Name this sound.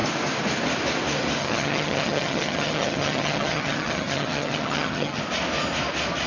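freight train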